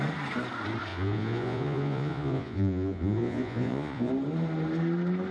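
Lada 2105's four-cylinder engine revving hard, its pitch climbing, dropping sharply about three seconds in, then climbing again and holding near the end.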